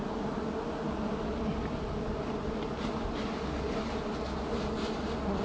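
A dense swarm of wild honeybees buzzing around their exposed comb: a steady, even hum.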